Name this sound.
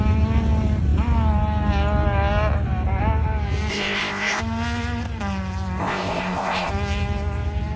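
engine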